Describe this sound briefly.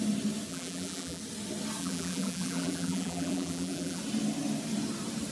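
Water from a handheld shower spray hitting the inside of a plastic air-cooler tank and its blower wheel: a steady rushing splash that swells and eases a little as the spray moves.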